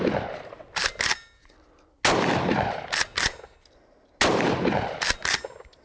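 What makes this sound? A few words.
shotgun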